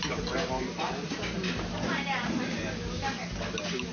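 Cutlery handling at a dinner plate: a spoon and fork scraping and clicking against a ceramic plate and a small stainless-steel sauce ramekin, with a few sharp clinks over a steady low hum.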